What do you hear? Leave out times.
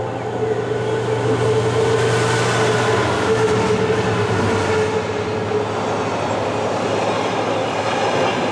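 Class 66 diesel locomotive approaching and passing at speed.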